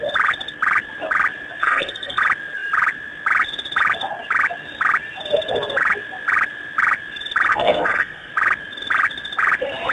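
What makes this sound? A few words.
frog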